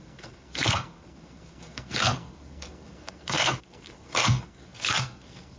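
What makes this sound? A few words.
slime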